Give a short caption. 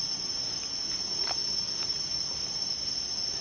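A steady, high-pitched chorus of insects drones without a break.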